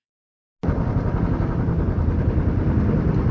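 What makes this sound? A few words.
motorcycle engine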